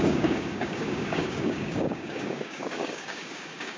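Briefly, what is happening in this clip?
Union Pacific diesel locomotive sounding its horn.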